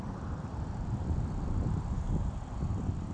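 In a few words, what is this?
engine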